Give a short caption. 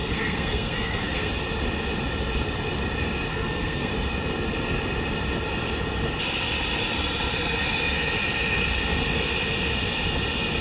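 Gas burner firing a raku kiln: a steady rushing noise that cuts in abruptly and holds level.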